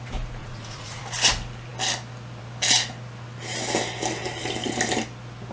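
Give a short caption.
Close-miked mouth sounds of eating and breathing.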